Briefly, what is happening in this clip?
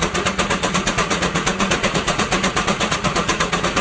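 Steam traction engine running steadily, its exhaust beating in a fast, even rhythm over a steady low hum.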